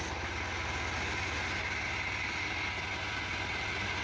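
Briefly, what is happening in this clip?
Band sawmill running steadily as a log is fed through the blade, a continuous machine drone with the saw cutting wood.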